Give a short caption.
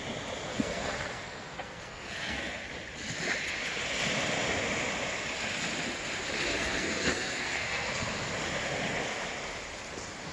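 Small sea waves breaking and washing up a pebble beach.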